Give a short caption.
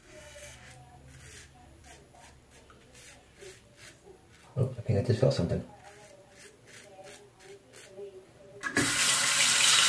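Double-edge safety razor (Persona Lab Blue blade, seventh use) scraping through lather and stubble on a first pass with the grain.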